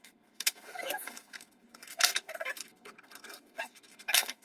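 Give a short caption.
Several short metallic clinks and jangles of a hand tool, some with a brief squeak, as a wrench works the T-bolt holding the generator strap underneath the engine.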